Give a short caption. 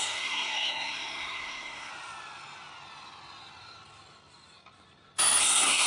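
Corded circular saw cutting through wooden pallet slats, its motor running with a steady high whine under load.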